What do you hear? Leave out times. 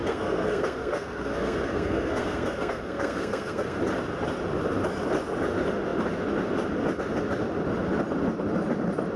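Passenger train carriages running at speed behind a 060-DA (Sulzer LDE2100) diesel-electric locomotive: a steady rumble, with the wheels clicking irregularly over rail joints, heard from an open carriage window.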